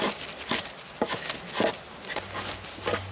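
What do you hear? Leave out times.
Drawknife shaving bark and wood off a cedar log.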